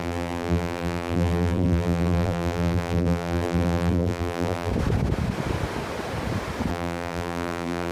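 Ocean surf washing on a beach, with wind buffeting the microphone in irregular gusts.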